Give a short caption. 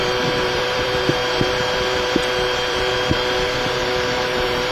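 Steady electrical hum made of several fixed tones over a noise floor.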